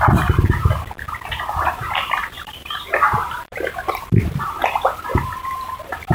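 Water splashing and sloshing irregularly as a dense crowd of fish thrashes at the surface of a concrete pond while feeding, with a few sharper splashes.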